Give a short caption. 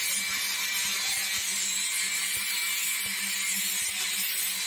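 High-speed rotary tool on a flexible shaft, its small abrasive wheel grinding and smoothing the inside of an aluminium motorcycle crankcase with a steady high whine.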